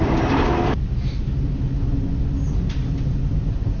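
Steady low rumble of a moving vehicle heard from inside it. About a second in, the higher sounds cut off abruptly and only the deep rumble continues.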